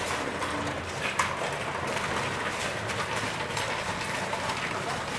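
Horse hooves clip-clopping on a paved street amid clattering footsteps.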